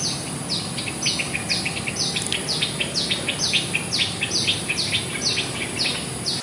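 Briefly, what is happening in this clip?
Outdoor tropical ambience.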